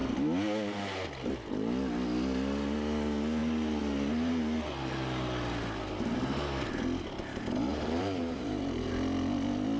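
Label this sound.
dirt bike engine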